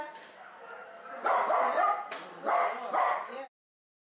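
Husky–malamute–collie mix dog vocalising: a faint whine, then two loud bursts of yelping barks about a second apart. The sound cuts off just before the end.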